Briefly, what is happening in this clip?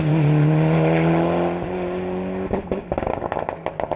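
Rally car engines at high revs on a hill-climb run.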